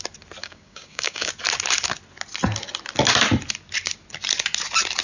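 Foil booster-pack wrapper of Pokémon trading cards crinkling and being torn open, in several short rustling bursts.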